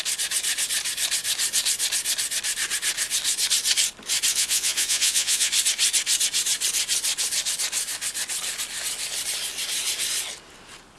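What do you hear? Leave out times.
Sandpaper rubbing fast back and forth over soft filler on a doll's head, smoothing it down.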